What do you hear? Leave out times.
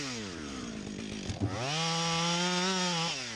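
Chainsaw cutting a felling notch into a tree trunk, revving up and easing off again and again.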